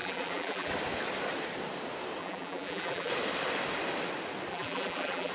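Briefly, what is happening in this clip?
Small waves breaking and washing up a sandy beach.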